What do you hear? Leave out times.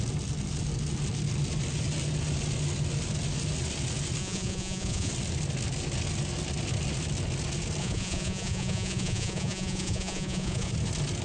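Inside a car's cabin at highway speed in heavy rain: a steady low drone of engine and road noise under an even hiss of rain on the windshield and tyres on the wet road.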